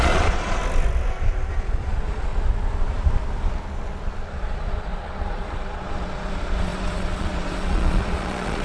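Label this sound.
tractor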